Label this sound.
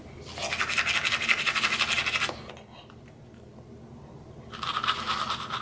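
toothbrush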